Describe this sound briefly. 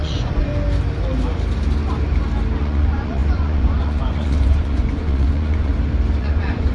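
Inside the carriage of a moving diesel passenger train: a steady low rumble from the engines and wheels on the track.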